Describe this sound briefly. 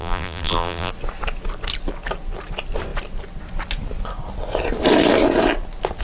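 Close-miked eating sounds: scattered small clicks and wet chewing.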